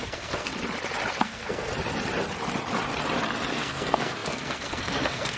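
Water rushing and splashing steadily as a fishpond is drained through its outflow channel, churning around a net held in the current to catch milkfish.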